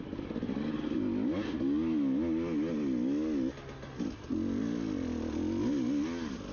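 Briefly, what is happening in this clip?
Off-road motorcycle engine under race throttle, revving up and falling off over and over.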